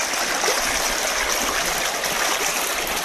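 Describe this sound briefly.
Shallow mountain stream running over stones, a steady babble of water, with a few faint knocks early on.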